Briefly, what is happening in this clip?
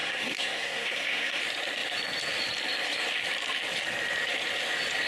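Countryside birdsong: thin, high whistled bird notes and a few short, harsh calls over a steady outdoor hiss.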